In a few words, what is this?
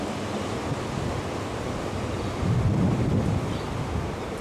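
wind noise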